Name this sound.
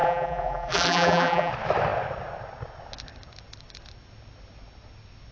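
gunshot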